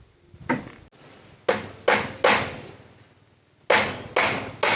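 Seven sharp knocks at uneven intervals. A faint one comes first, then three in quick succession, and after a pause of over a second three more, louder. Each dies away quickly.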